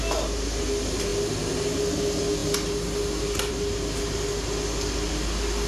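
Steady drone of airport ramp machinery: an even hum with a strong low rumble and a steady tone over it, with a couple of light clicks midway.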